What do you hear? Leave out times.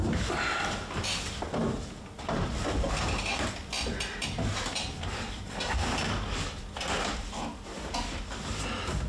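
Irregular knocks, clunks and rustling as a man shifts his weight from a wheelchair onto an exercise bike's seat and grips its handlebars.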